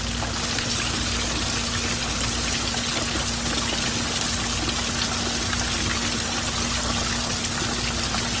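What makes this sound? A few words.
pond water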